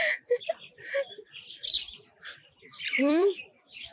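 Small birds chirping in short, scattered calls, with a brief vocal sound from a person about three seconds in.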